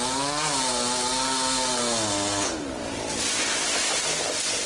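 Two-stroke chainsaw running at high revs with its pitch wavering, then dropping about two and a half seconds in as the chain bites into the wood, followed by the rough, steady sound of the saw cutting.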